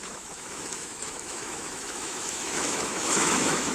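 Plastic tarpaulin rustling in the wind, a steady rushing noise that grows and swells near the end as the tarp billows and settles.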